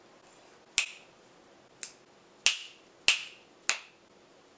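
Two people snapping their fingers: five sharp snaps at uneven intervals over about three seconds.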